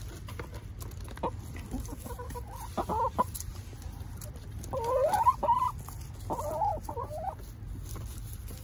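Hens clucking in three short bouts, the loudest about halfway through, as they feed on mealworms from a hand.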